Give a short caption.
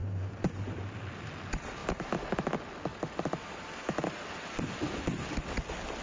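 Fireworks display.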